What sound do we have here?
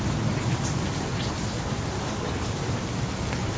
rainy night and cars
Rainy night in Belgium with a car passing by. Minor parasite sounds
raining, rain, raindrops, car, night